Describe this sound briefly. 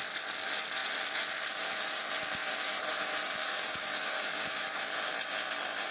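Electric arc welding at high current on thick steel.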